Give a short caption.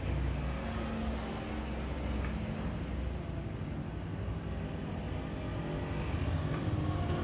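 Low engine rumble of a motor vehicle running nearby.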